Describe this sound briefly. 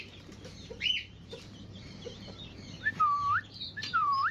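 Caged pet birds calling with repeated short chirps over wing flapping and light scuffling.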